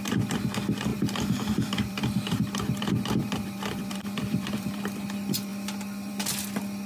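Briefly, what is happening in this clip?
Block of cheese grated on a stainless steel box grater.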